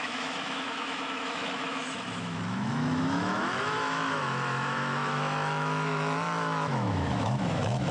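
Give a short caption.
Mud truck engine running hard at high revs, its pitch wavering and sagging.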